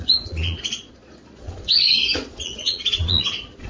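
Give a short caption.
A canary bathing in a covered plastic bird bath, fluttering its wings in the water in short, irregular spurts of splashing, with water drops spattering against the plastic hood.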